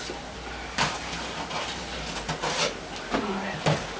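Cardboard shipping box being opened by hand: rustling and scraping of cardboard as the taped flaps are worked loose, with two sharp clicks, about a second in and near the end.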